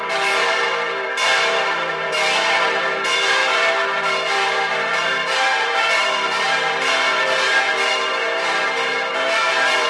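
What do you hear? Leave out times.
Four church bells cast by Rincker in 1953, tuned e' g' a' c", swinging on straight yokes and ringing together in full peal, heard close up inside the bell chamber. Clapper strikes follow one another without a break over a dense, continuous ringing hum.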